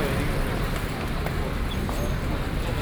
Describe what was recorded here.
Walking out of the station, Binaural recordings, Sony PCM D100 + Soundman OKM II